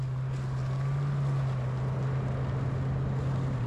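Off-road 4x4's engine running hard under load in low-range four-wheel drive, a loud steady drone that falls away about three and a half seconds in.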